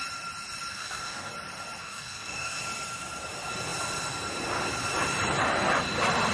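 B-2 Spirit stealth bomber's jet engines flying past: a steady high whine, with the rushing jet roar swelling louder through the second half.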